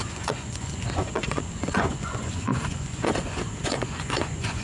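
Hard plastic and metal clicks and knocks from handling an H4 LED headlight bulb and its wiring plug over plastic engine-bay covers. About seven irregular taps, the loudest about half a second in and a little past the middle.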